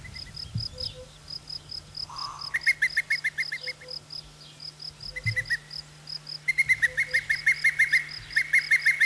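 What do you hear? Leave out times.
Outdoor wildlife chorus.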